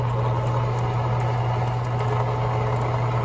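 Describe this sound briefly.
Water trickling and dripping as it is poured into a condensate pump's reservoir.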